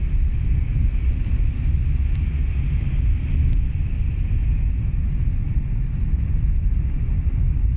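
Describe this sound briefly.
Steady low rumble of a moving coach's engine and tyres on the road, heard from inside the passenger cabin, with occasional faint clicks.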